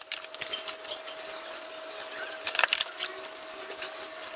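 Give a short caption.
Hands and a plastic dipper scraping and rubbing the hair off a scalded pig's skin in a basin: a dense, irregular run of scratchy scrapes and sharp clicks.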